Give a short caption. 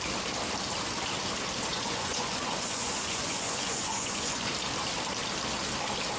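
Steady light rain, many small drops pattering.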